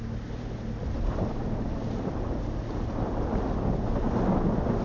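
Wind buffeting the phone's microphone on a moving motorboat, over the low steady hum of the boat's engine; the wind noise grows louder about a second in.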